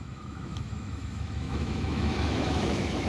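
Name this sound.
train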